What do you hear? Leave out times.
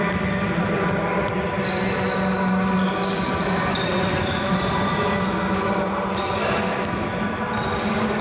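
A basketball bouncing on a hardwood gym floor and sneakers squeaking in short high chirps, all echoing in a large hall.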